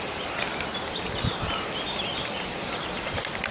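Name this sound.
ambience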